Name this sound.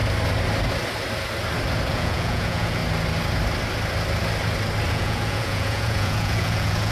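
van engine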